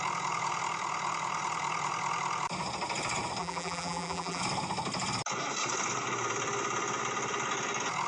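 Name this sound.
engine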